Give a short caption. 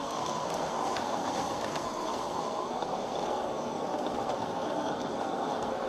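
Home-built 5-inch gauge ride-on model of a MaK 1200 diesel locomotive running steadily along garden railway track: the even running noise of its drive and its wheels on the rails, with a few faint clicks.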